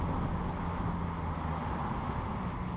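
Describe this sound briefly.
Chevrolet Camaro driving on a winding road, heard from a camera mounted on the car's flank: a steady rush of road and wind noise over the engine, whose pitch drops and climbs again several times with the throttle.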